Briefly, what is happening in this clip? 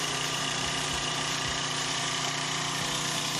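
Pressure washer running steadily: the even drone of its small engine under the hiss of the water jet.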